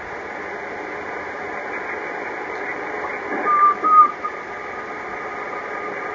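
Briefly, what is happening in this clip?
Radio receiver hiss: steady static from the band between transmissions, limited to a narrow voice bandwidth.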